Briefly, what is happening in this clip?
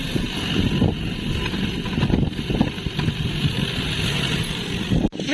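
John Deere tractor's diesel engine running steadily as its front loader scoops and lifts soil and manure into a trolley.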